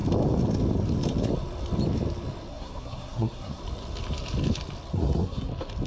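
Wind buffeting a chest-mounted action camera's microphone while riding a road bike: a gusty rumble that eases off about one and a half seconds in, then comes back in surges.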